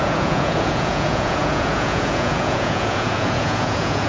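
Steady jet aircraft noise across an airport apron, an even roaring hiss, with a faint high whine slowly rising near the end.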